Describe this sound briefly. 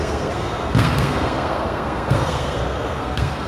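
A ball bouncing on a hard court floor.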